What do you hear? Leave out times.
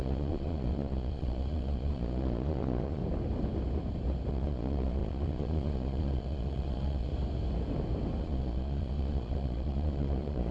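Steady rushing wind buffeting the wing-mounted camera's microphone on a tandem hang glider in flight. A faint steady high whine sits under it.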